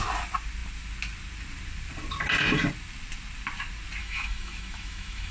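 Cooking utensils scraping and knocking against a non-stick frying pan as chicken pieces are turned, with one louder scrape about two seconds in and a few light ticks between.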